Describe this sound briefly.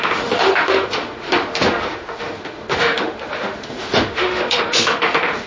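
Table football being played: a quick, irregular run of sharp clacks and knocks as the hard ball is struck by the plastic men and bounces off the table walls, with the steel rods sliding and rattling.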